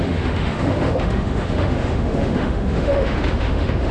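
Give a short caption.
Loud, steady wind buffeting on the microphone over the rush of a small Ferrari-styled powerboat running fast across the sea.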